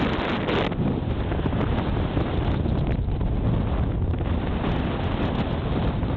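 Strong blizzard wind buffeting the camera microphone: a continuous loud rush of wind noise, heaviest in the low rumble, swelling and easing in gusts.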